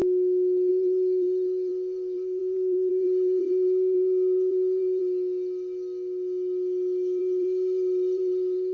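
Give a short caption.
Frosted quartz crystal singing bowls played by circling mallets around their rims.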